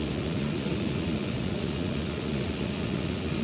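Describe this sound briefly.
Scania Citywide LE Euro 6 city bus under way, heard from inside the passenger cabin: a steady low drone of engine and road noise.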